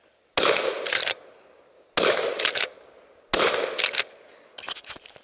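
Pump-action shotgun fired three times, about a second and a half apart, each shot followed by the quick double clack of the pump being racked. A scatter of lighter clicks and rattles follows near the end.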